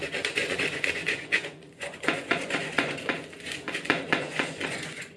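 Knife sawing back and forth through the crust of a baked baguette on a metal baking tray: fast, crackling strokes, with a brief pause about one and a half seconds in and a quieter lull near the end.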